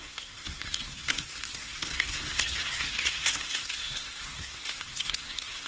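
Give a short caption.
Mountain bike tyres rolling along a forest road.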